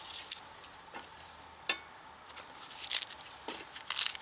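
Rotten willow wood being broken and crumbled by hand: scattered dry crackles and rustles, with a sharp snap about two seconds in.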